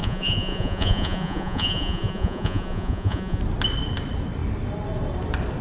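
Chalk writing on a blackboard: light taps of the chalk with several brief high squeaks as the strokes are drawn.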